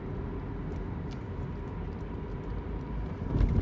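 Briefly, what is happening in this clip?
Car cabin noise while driving.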